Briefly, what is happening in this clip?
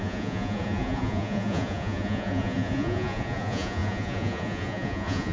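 Steady low hum and rumble of refrigeration machinery, the cold plate and freezer display cases running, with a few faint light clicks.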